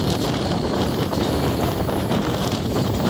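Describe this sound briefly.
Steady rumble of a train in motion, with wind buffeting the microphone.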